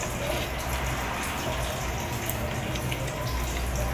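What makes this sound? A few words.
bottle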